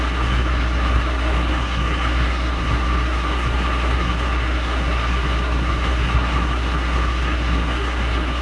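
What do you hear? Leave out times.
Diesel machinery running steadily in a yacht's engine room: a constant, unchanging drone.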